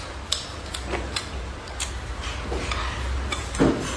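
Wooden chopsticks clicking and scraping against a ceramic bowl of fried rice as it is scooped up, a handful of sharp, irregular ticks, with chewing in between.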